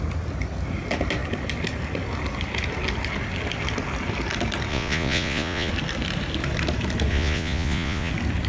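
HO scale brass 0-4-0 tank locomotive and its cars running on model track: irregular small metallic clicks as the wheels cross rail joints and a turnout, over a low steady hum.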